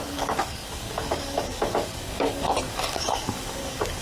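Cloth rag rubbing over the plastic engine housing of a lawnmower, making short irregular squeaks and scuffs.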